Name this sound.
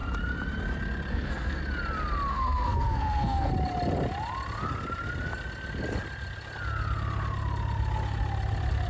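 siren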